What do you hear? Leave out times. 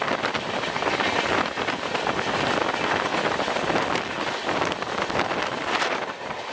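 Express train running at speed, heard from an open coach doorway: wheels rolling and clattering rapidly over the track, with wind rushing past.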